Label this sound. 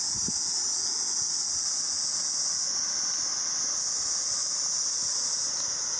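insects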